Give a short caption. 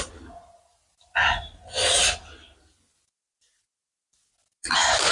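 Slurping spicy jhol soup from a spoon.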